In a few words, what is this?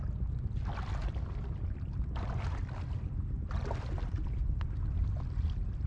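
water splashing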